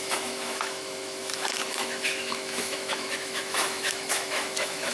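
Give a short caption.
Siberian Husky puppy panting, with scattered light clicks and taps as it moves about on a tile floor, over a steady faint hum.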